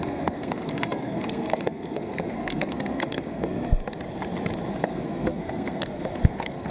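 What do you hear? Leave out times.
Steady rush of a rain-fed lahar flood on Mount Semeru: a torrent of muddy water and volcanic sand pouring down the channel. Scattered sharp ticks sound over it throughout.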